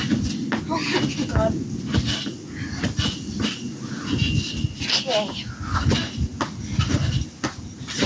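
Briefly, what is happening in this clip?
Repeated bouncing on a backyard trampoline heard from a short distance.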